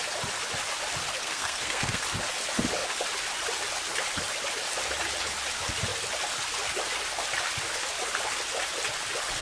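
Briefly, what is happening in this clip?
Small waterfall splashing steadily down a rock face into a stream, an even rush of falling water with scattered individual splashes and drips.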